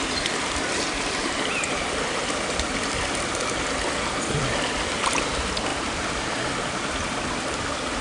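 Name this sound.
stream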